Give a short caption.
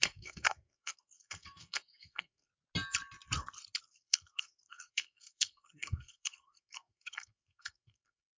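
Close-miked chewing of crispy fried chicken.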